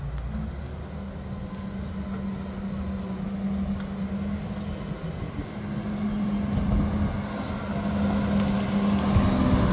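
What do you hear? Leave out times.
FL958G wheel loader's diesel engine running under load as it pushes rock and dirt, its pitch stepping up and down with the throttle.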